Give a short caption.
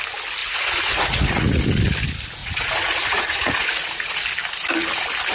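Water trickling as soaked wood-chip and leaf compost material drains, with the steel tines of a manure fork scraping and clicking through the wet material in a plastic tub.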